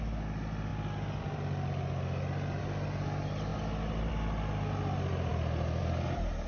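John Deere tractor's diesel engine running steadily under load while it drags a spring-tine cultivator through hard, cloddy soil; the engine note eases slightly near the end.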